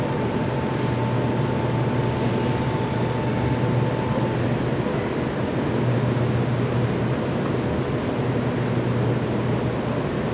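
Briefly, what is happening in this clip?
Light-rail car standing at a platform with its equipment humming steadily.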